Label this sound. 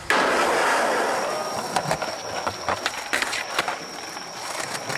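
skateboard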